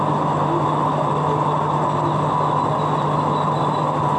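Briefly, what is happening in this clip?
Aquarium pump running steadily: a constant low hum with a faint high whine over an even hiss.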